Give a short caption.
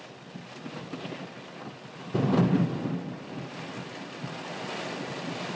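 Heavy rain pouring down in gusty wind during a severe thunderstorm, a steady rushing hiss.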